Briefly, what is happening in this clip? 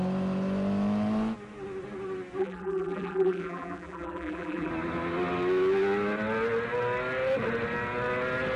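Open-wheel racing car engines heard onboard.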